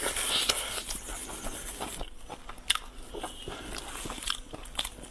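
A person biting and chewing pieces of braised meat, with wet mouth sounds and a string of sharp clicks and smacks.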